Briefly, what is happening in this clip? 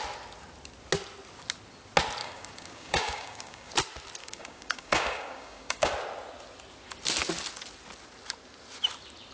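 Wooden mallet striking the back of a hatchet and wooden wedges driven into a log to split it lengthwise.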